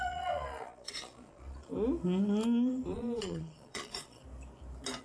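Metal cutlery scraping and clinking on glass dinner plates during a meal, with several sharp clinks in the second half. A person's drawn-out, wavering vocal sounds, not clear words, come near the start and again in the middle, and are the loudest part.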